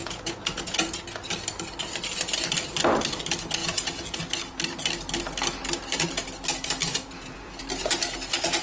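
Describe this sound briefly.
A wire hand whisk beating egg whites with sugar in a glass bowl: rapid, rhythmic clicking and scraping of the wires against the glass, with a couple of brief pauses.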